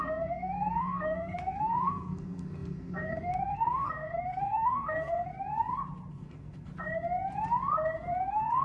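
Fire alarm voice-evacuation speakers sounding the whoop tone in a code-3 temporal pattern: three rising whoops about a second apart, a pause of about a second, then the next three, three rounds in all. A steady low hum runs underneath.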